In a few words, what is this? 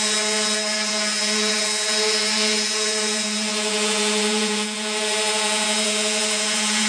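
orbital sander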